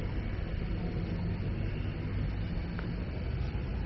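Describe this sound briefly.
City street traffic: a steady rumble of passing vehicles.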